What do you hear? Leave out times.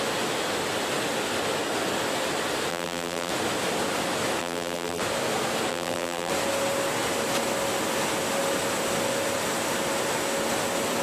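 Loud, steady noise of engines and rushing air inside a military transport aircraft's cabin in flight.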